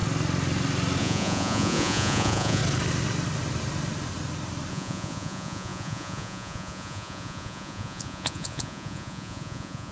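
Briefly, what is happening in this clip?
Motor vehicle engines running and passing by.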